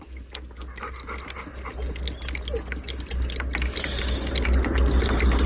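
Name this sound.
dog drinking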